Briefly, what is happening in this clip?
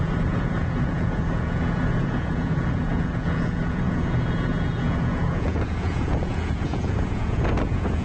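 Auto-rickshaw engine running steadily at cruising speed, heard from inside the open cab with road and traffic noise around it.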